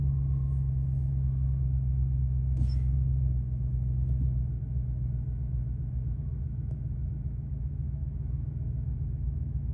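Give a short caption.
2012 Chevy Silverado engine idling steadily, heard from inside the cab as a low, even rumble.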